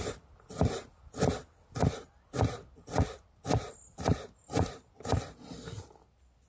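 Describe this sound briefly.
Chef's knife cutting fresh ginger on a wooden cutting board.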